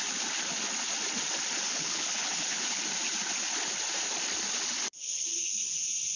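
Small rocky mountain stream running, a steady rush of water. It cuts off abruptly about five seconds in, leaving only a quieter steady high-pitched drone.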